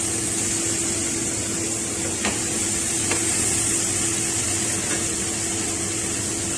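Onion-tomato masala sizzling steadily in a nonstick frying pan, with two light taps of a wooden spatula about two and three seconds in. A steady low hum runs underneath.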